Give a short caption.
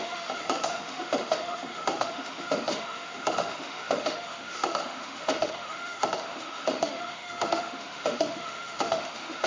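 Several small 3D-printed battery-powered rocking walker robots walking together: their small electric motors whir steadily under a dense, uneven clatter of plastic clicks and taps as the legs rock and the feet strike the counter.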